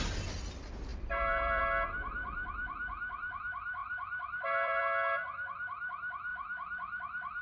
handys keep falling on my head
Cologne, Germany